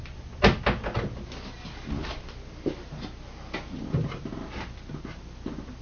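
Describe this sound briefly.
Birch plywood cabinet doors being handled and hung on concealed hinges.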